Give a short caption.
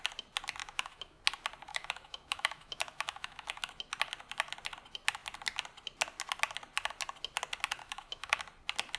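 Mechanical keyboard with Gateron Silver Pro linear switches being typed on quickly: a dense, steady stream of key clacks.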